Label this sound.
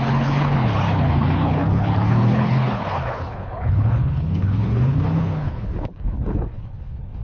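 car engine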